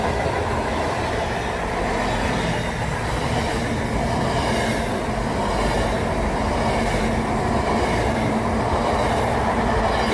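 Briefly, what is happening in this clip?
Container freight train's wagons rolling past at speed, a steady loud rumble of steel wheels on the rails.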